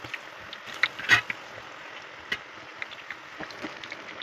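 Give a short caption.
Eggplant slices frying in hot oil: a steady sizzle full of crackling pops.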